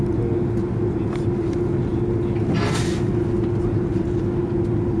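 Steady cabin rumble of an Airbus A330-200 taxiing, with a constant hum. About halfway through, a brief hiss lasts about half a second.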